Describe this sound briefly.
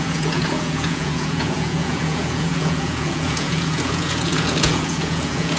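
Water running steadily into a toilet cistern, its fill valve left on while the siphon valve is out, with a handful of sharp plastic clicks as the Siamp siphon's washer and clip are worked by hand.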